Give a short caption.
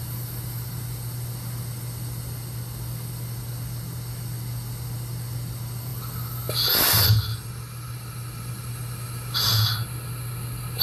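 Pneumatic control valve's positioner venting air in short hissing bursts as the valve is stepped through a signature test.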